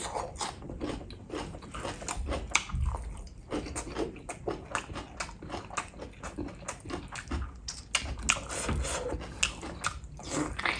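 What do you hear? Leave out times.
Close-miked eating sounds: wet chewing, lip smacking and crunching as a man eats chicken, rice and gravy by hand, with many quick sharp clicks throughout.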